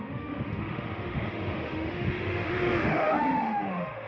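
BMW E36 drift car with a swapped Toyota 1JZ inline-six, held at high revs while drifting, with its tyres skidding and squealing. The sound is loudest about three seconds in, and the engine pitch falls away near the end as the revs drop.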